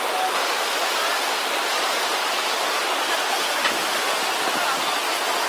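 Mountain stream flowing over boulders: a steady, even rush of water.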